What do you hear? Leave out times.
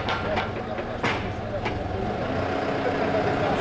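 Komatsu backhoe loader's diesel engine running steadily.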